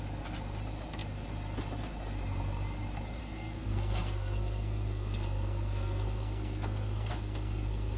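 Diesel engines of a JCB 3DX backhoe loader and an HMT 3522 tractor running steadily, getting louder about halfway through. Scattered knocks and clatters come as the backhoe bucket dumps soil into the tractor's steel trolley.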